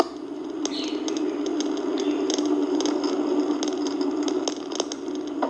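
Bicycle ride recording: a steady rolling road noise with scattered rattles and clicks from the bike and its mounted camera as it rides over the pavement, played back and picked up in a small room.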